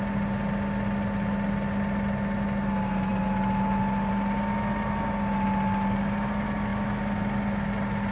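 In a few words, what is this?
tractor engine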